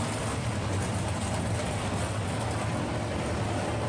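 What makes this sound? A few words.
car engine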